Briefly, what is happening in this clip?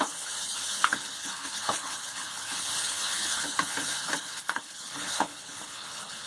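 Jaggery melting in hot ghee in a nonstick pan, sizzling steadily, with a wooden spatula stirring it and knocking against the pan in short, irregular clicks.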